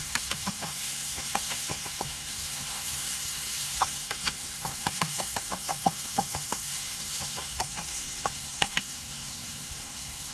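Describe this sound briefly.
Chopped mushrooms and butter sizzling in a frying pan, with a wooden spoon stirring and scraping, tapping the pan over and over.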